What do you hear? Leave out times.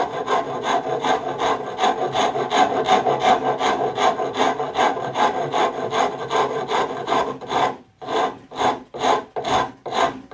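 A hand file rasping a mahogany handle block clamped in a bench vise. A few short knocks come first.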